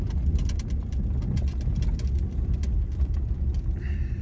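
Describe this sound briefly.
Car driving on a gravel road, heard from inside the cabin.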